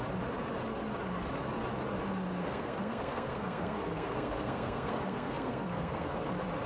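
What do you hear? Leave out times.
Onboard sound of a narrow-gauge forest railway train on the move, a locomotive hauling passenger cars: steady running noise of the wheels on the rails and the engine, with a low note that wavers up and down.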